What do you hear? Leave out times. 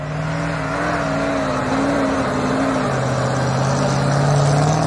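GAZ-66 army truck's engine pulling under load as it fords a river and climbs a snowy bank.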